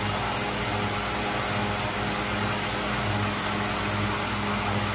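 SYIL X7 CNC mill's spindle running steadily with an end mill milling a metal test part: a constant hum with a steady hiss over it.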